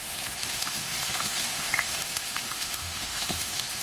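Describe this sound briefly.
Sliced onion frying in hot vegetable oil in a stainless steel pot: a steady sizzle with many small crackles.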